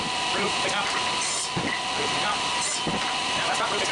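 SawStop table saw running steadily as a push block feeds a wooden side piece over the blade, cutting a shallow groove, with an even hiss and a steady tone throughout. The footage is sped up four times.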